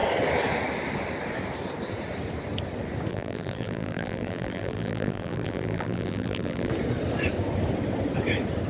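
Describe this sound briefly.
Road traffic of cars and trucks passing close by on a busy road, a continuous rushing noise.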